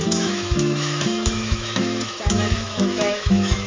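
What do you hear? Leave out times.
Chicken curry sizzling in oil in a metal wok while a spatula stirs it, with frequent sharp clicks and scrapes of the spatula against the pan. A backing tune plays under it.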